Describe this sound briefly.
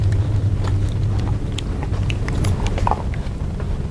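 Dog gnawing a fresh beef bone: irregular clicks and scrapes of teeth on bone.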